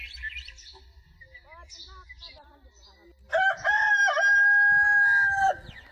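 A rooster crowing once, a long held crow of about two seconds starting a little past two and a half seconds in. Short chirping calls from other birds come before and after it.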